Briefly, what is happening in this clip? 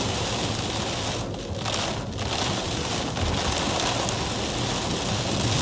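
Heavy rain drumming on a car's roof and windshield, heard from inside the cabin while driving on a wet road, with a steady low rumble underneath.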